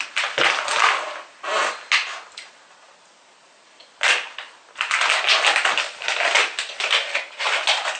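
Crinkling and crackling of a Lenny & Larry's Complete Cookie wrapper, foil-lined plastic, being handled and opened, in two spells with a quiet pause of about a second and a half between them.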